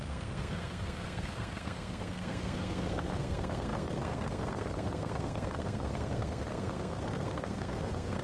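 Small open-bow motorboat under way: its motor running steadily with a low hum, mixed with wind buffeting the microphone and water rushing past the hull.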